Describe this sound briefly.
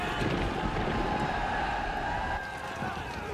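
Film battle-scene soundtrack: many soldiers shouting and yelling at once, with no clear words, over a dense, noisy din.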